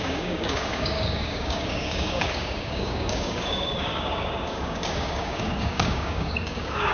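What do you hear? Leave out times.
Badminton play on an indoor court in a large, echoing sports hall: rackets striking the shuttlecock in sharp clicks, and sneakers squeaking on the court floor in many short, high squeals, over indistinct chatter from the surrounding courts.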